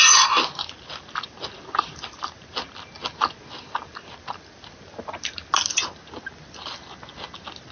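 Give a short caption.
Close-miked chewing and crunching of a mouthful of peas, greens and grilled chicken, with irregular sharp clicks of a fork on the plate.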